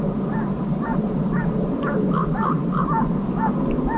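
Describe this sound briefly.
A distant flock of geese honking.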